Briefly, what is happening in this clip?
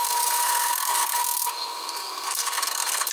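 Welding arc crackling and hissing as beads are run, breaking off briefly a few times between beads, over a steady whine.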